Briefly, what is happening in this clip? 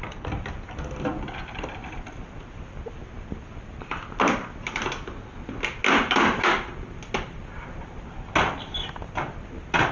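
Irregular clicks, knocks and rattles of an LCD monitor panel being taken apart by hand: its sheet-metal backlight frame and plastic parts are worked loose and handled.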